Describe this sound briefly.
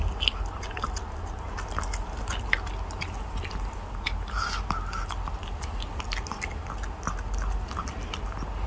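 Small white dog chewing and biting a piece of raw chicken held out in a hand: a steady run of short, irregular clicks of teeth on the meat.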